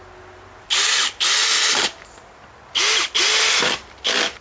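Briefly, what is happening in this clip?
Cordless drill-driver working into wooden deck planks in stop-start bursts, each spinning up with a rising whine.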